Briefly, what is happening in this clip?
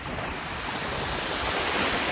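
Sea waves breaking on a sandy beach, the surf washing in and out.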